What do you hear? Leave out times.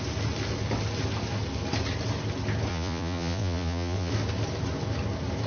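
Fish fillets frying in oil in a skillet: a steady sizzle with frequent small spattering crackles, over a steady low hum, with a wok of vegetables boiling alongside.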